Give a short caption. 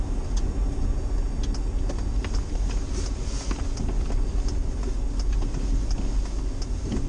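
Vehicle driving slowly on snow, heard from inside the cabin: a steady low rumble from the engine and tyres with scattered light knocks and creaks.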